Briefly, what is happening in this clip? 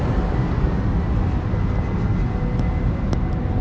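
Steady downtown street ambience: traffic noise with a low rumble, and a few faint steady hums.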